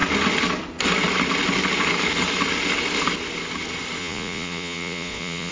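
Food processor motor running, grinding dry chocolate cookies into crumbs: a brief pulse, then steady running from about half a second in, which gets a little quieter about halfway through.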